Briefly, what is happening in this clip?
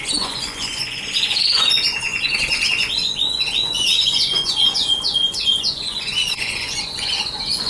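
Domestic canaries singing: fast, rolling trills and strings of repeated chirps.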